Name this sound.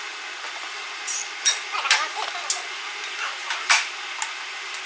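welder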